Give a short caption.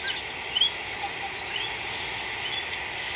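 Riverside bush ambience: many short, rising high chirps from birds over a steady high drone of insects.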